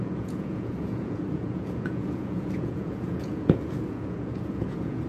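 A fork knocking and scraping against an aluminium foil food tray while eating, with faint scattered clicks and one sharp knock just under three and a half seconds in, over a steady low hum in the room.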